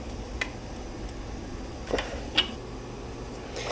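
A few faint, separate clicks as a bicycle pedal is threaded by hand onto the crank arm, the pedal spun towards the front of the bike.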